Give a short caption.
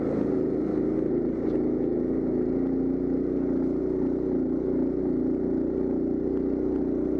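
Coleman CT200U mini bike's small single-cylinder engine running steadily under load as it is ridden, its pitch shifting a little now and then.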